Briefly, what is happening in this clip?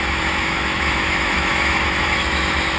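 Motorcycle engine running at road speed under a steady rush of wind on the microphone.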